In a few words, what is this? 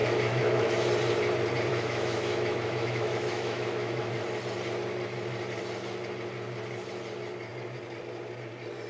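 vehicle engine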